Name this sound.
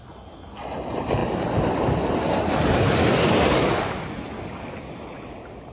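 ocean waves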